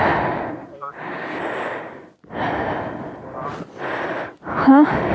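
A person's heavy breathing, about five long breaths in a row, with a short voiced "huh?" about four and a half seconds in.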